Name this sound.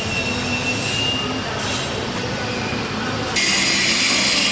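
machine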